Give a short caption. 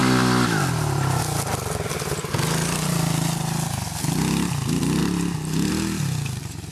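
Small dirt bike engine revving up and down over and over.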